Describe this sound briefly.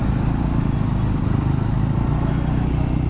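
Motorcycle engine running steadily at low speed in slow traffic, with several brief high-pitched beeps sounding over it.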